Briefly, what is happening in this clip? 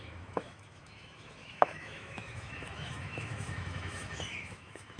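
Birds chirping faintly.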